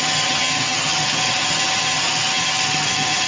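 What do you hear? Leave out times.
Tattoo machine running with a steady, even buzz while its needle works into the skin of the wrist.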